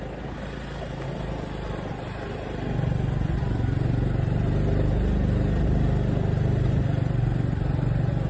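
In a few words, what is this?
engine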